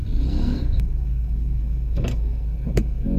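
Box truck's engine running slowly close by, a steady low rumble, with a few sharp clicks over it.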